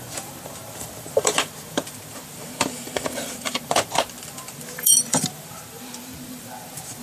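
Handling noises on a Singer portable sewing machine: an irregular string of sharp clicks and knocks against its housing, with one short metallic clink, the loudest sound, a little past halfway.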